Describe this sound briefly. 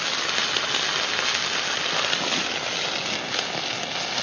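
Foil-wrapped fish sizzling and crackling on a tray of molten lava rock, a dense, steady hiss as the fish's moisture boils off into steam and smoke.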